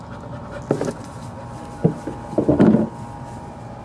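A few scattered knocks and clunks of handling, the loudest cluster a little before three seconds in, over a faint steady hum.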